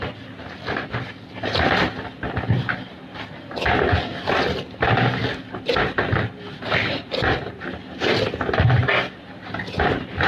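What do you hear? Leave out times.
Hands kneading cooked rice-flour dough on a metal plate: irregular soft pushes and slaps of the dough against the plate.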